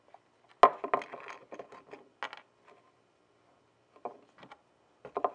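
Hard plastic armor pieces being handled on a workbench: a sharp click about half a second in, followed by a cluster of taps and rustling, another click about two and a half seconds in, and more taps and clicks near the end.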